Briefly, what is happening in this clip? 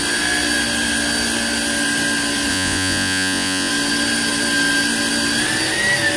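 Hoover ONEPWR Evolve Pet cordless upright vacuum running on its highest power setting with the brush roll on: a steady high motor whine over rushing airflow.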